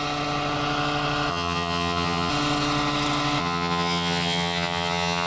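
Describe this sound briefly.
Large radio-controlled scale model Bell 47G helicopter in flight, its rotor and engine giving a steady whine of several tones that bend slightly in pitch as it moves.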